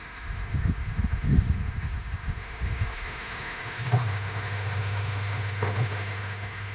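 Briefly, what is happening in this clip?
Water gushing and splashing in a water-filled plastic barrel sunk in the ground, a steady hiss.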